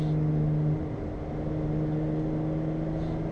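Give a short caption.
Straight-piped Hyundai Tiburon's engine and exhaust, heard from inside the cabin while driving.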